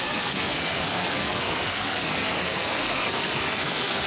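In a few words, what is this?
rain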